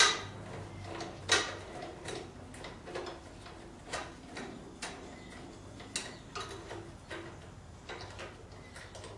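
Irregular metal clicks and clinks from hand tools and metal parts while an Allis-Chalmers 310 garden tractor's throttle and cable are being removed. Two louder knocks come about half a second and just under one and a half seconds in, followed by lighter clicks every half second or so.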